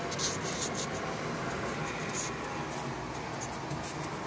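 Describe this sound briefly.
Scratchy handling noise and light clicks as a small steel frying pan is turned over and handled, over a steady low background hum.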